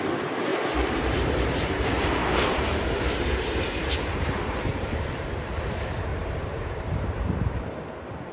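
Jet engines of a Boeing 777 airliner on short final passing low overhead: a loud, steady roar with a deep rumble underneath, easing near the end as the aircraft touches down and rolls away.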